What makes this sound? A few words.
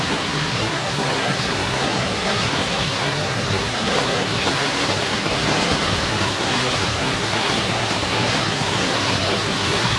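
rushing water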